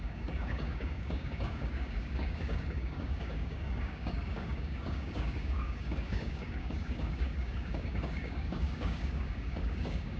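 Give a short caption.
A long freight train of open coal wagons rolling past, with steady wheel rumble and repeated clattering of wheels over rail joints.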